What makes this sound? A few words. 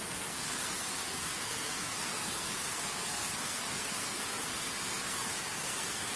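waterfall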